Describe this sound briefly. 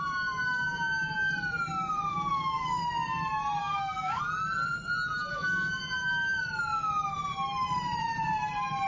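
Siren wailing.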